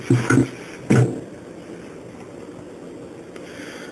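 Handling noise of an inspection mirror and flashlight being positioned at an acoustic guitar: a few short knocks and clicks in the first second or so, then quiet.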